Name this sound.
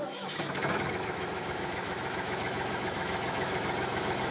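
toy tractor motor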